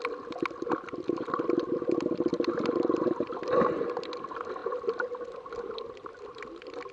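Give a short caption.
Underwater sound picked up by an action camera while snorkeling over a coral reef.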